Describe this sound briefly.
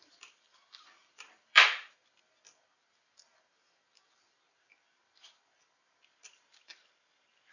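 Small clicks and taps from handling a circuit board and hand tools on a workbench.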